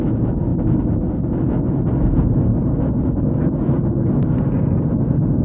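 Steady low rumble of a car driving, its road and engine noise heard inside the cabin.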